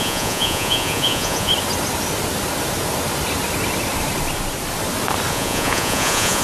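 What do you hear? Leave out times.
Small birds chirping in quick runs of short, high notes over a steady outdoor hiss.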